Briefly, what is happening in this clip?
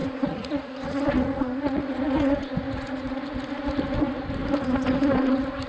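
Steady hum of many Africanized honeybees flying around an opened hive, a dense buzzing that holds one pitch with its overtones, with a few faint knocks scattered through it.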